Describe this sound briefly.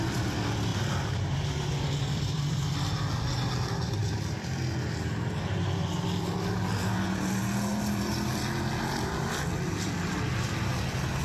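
Engines of several stock cars racing together. The loud, steady mix of engine notes swells and fades as the cars pass.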